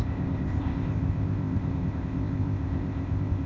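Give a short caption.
Steady low drone of an airliner cabin in flight.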